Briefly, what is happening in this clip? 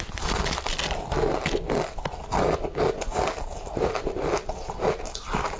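A person biting into and chewing matcha-dusted shaved ice, with dense, continuous crunching and crackling throughout.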